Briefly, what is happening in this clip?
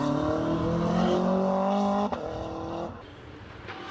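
Rally car engines revving hard through corners, pitch climbing and dropping with throttle lifts and gear changes, as one car after another passes. The sound changes abruptly several times as it switches from one car to the next.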